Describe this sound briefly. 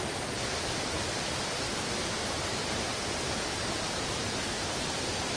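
Steady, loud hiss that stays unchanged throughout.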